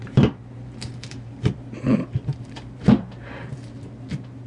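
Fingers poking and squeezing clear floam slime (slime with styrofoam beads) in a jar, giving scattered sticky pops and clicks, the two loudest about half a second in and about three seconds in.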